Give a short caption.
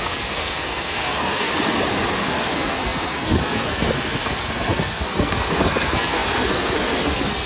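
Ocean surf breaking and washing over a rocky shore, with wind gusting on the microphone.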